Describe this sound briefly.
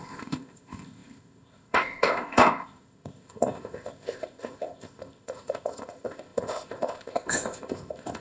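Wooden spatula scraping and knocking against an aluminium kadai as grated coconut is stirred into thick jaggery syrup.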